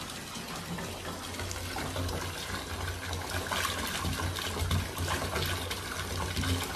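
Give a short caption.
Bath mixer tap running full into a partly filled bathtub, a steady rush and splash of water.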